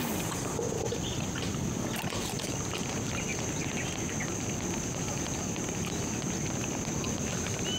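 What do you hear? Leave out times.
Fishing rod and spinning reel handled during a lure retrieve.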